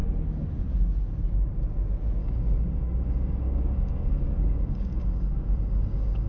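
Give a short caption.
Car driving, heard from inside the cabin: a steady low engine and road rumble.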